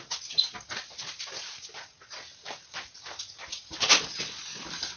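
A dog panting quickly, about five breaths a second, with one louder breath or sound about three and a half seconds in.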